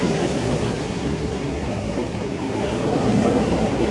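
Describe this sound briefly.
Small ocean waves breaking and washing up a sandy beach as a steady surf wash.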